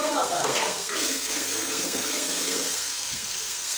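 Chopped ginger sizzling in hot oil in a pan, a steady frying hiss.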